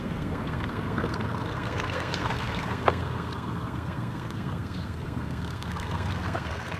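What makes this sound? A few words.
water lapping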